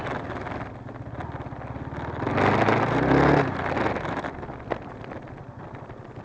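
Motorcycle engines running. One swells louder about two seconds in, with a slight rise in pitch, then falls back, and there is one sharp click a little later.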